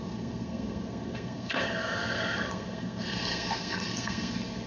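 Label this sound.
breathing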